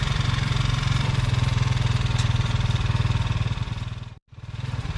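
Motorcycle engine running steadily while riding along a dirt road. The sound cuts out for a split second about four seconds in, then comes back.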